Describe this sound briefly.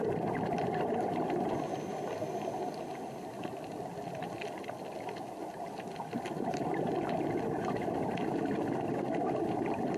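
Scuba diver breathing through a regulator underwater, heard through the camera's housing.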